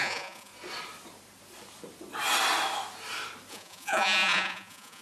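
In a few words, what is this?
breathing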